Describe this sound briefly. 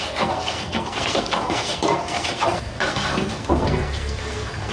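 Metal spoon scraping and clinking against a brass pot in irregular strokes while stirring thick rice payasam. The stirring keeps the mixture from sticking to the bottom as the jaggery melts into it.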